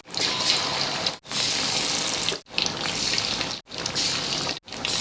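Flour-coated chicken wings deep-frying in hot oil in a wok: a faint, steady sizzle. It is broken by short silent gaps about once a second.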